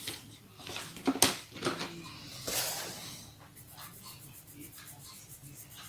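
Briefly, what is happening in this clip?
Coloured pencil shading on paper: faint, quick scratchy strokes.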